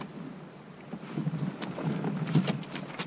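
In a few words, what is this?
landing net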